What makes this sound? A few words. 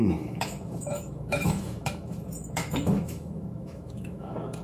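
cutlery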